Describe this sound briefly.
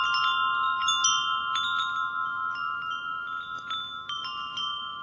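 Metal wind chimes ringing.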